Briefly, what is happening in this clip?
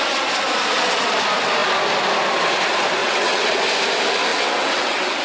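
Jet engines of a twin-engine widebody airliner, a Boeing 787-10, on landing approach passing low overhead.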